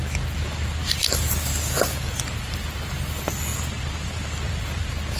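Macaque biting and chewing a firm green fruit: a few short sharp crunches, the loudest about one and two seconds in, over a steady low hum.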